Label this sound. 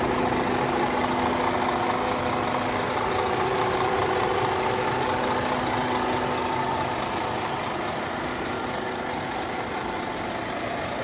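truck engine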